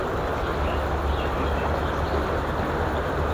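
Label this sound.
outdoor ambience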